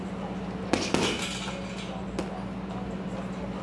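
Gloved punches landing on a hanging heavy bag: two quick hits about a second in, another a little later and one more at the end, each with a metallic clinking. The punches are thrown square, with no waist rotation, the way that leaves no power in them.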